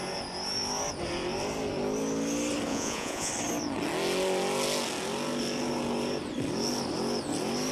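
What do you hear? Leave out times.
Supercharged Holden Commodore doing a burnout: the blown engine is held high in the revs.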